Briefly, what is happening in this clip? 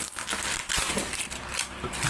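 Bubble wrap and plastic packaging crinkling and rustling as they are handled and pulled open by hand, with many small irregular crackles.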